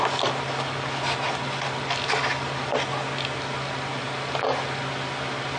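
Small plastic clicks and taps of a clevis on a carbon fibre control rod being handled and hooked onto a servo arm on a foam RC plane, with two sharper clicks about two and a half and four and a half seconds in.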